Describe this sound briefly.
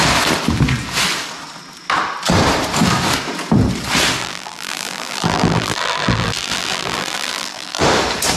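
Plastic wrap and cardboard packaging being cut and torn off boxed car-lift parts.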